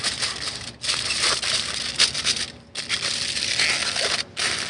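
Aluminium foil crinkling as it is folded and pressed by hand into a packet around wet wood chips, in stretches broken by brief pauses.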